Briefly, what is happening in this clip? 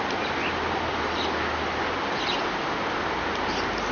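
Steady rushing of a fast mountain river's rapids, with a few short, high chirps scattered through.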